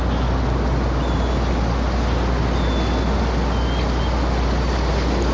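Steady rushing noise, like wind or water, over a constant low hum, with a few faint high chirps.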